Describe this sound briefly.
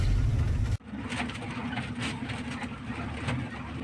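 Vehicle engines and road noise on a dusty dirt road.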